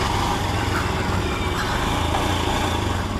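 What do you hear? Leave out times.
Royal Enfield Himalayan BS6's single-cylinder engine running steadily with a quick, even pulsing as the bike is ridden a short way.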